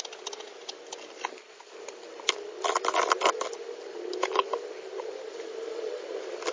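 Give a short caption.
Soft key-clicking of typing on a laptop keyboard.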